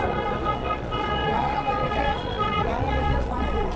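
Busy market-street ambience: many people talking at once over traffic noise, with a steady pitched tone running through it.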